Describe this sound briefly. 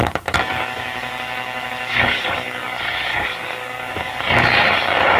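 Canadian General Electric C701 console radio playing through its speaker while being tuned between stations.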